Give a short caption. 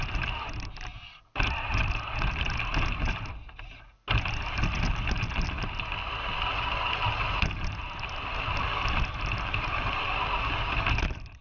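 Battery-powered RC 4x4 truck's electric motor and gears whining as it drives through snow, heard from a camera riding on the truck, with heavy rumbling as the chassis jolts over the snow.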